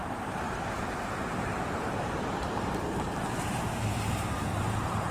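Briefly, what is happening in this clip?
Road traffic driving past: tyre and engine noise that grows steadily louder as vehicles approach and pass.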